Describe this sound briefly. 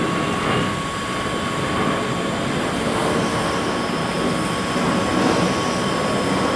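Rebuilt Merchant Navy class 4-6-2 steam locomotive 35028 Clan Line standing with steam escaping, a steady roaring hiss.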